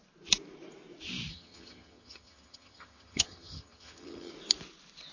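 A few separate light clicks and faint rustling from handling a nylon webbing hammock strap through a metal cinch buckle.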